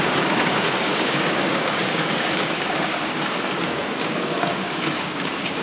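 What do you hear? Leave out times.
Märklin HO model train running on the layout's track.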